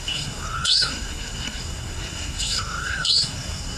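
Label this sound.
nightjar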